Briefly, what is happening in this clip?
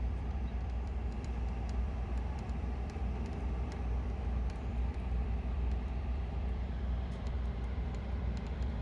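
City bus driving along the road: a steady, loud, low engine and road rumble, with light rattling clicks throughout.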